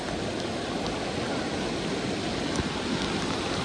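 Steady rushing noise of flowing flood water.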